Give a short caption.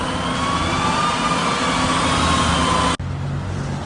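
Engines running and traffic noise.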